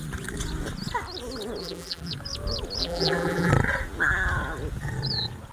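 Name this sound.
lion cub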